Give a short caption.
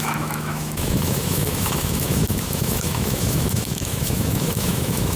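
Campfire crackling: scattered sharp pops and snaps from burning wood and embers over a faint steady hiss.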